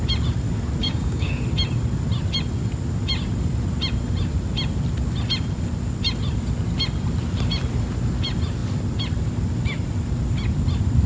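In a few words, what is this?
animal call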